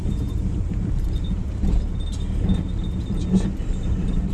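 Chevrolet S-10 pickup running with a steady low rumble, with a few light clinks and rattles.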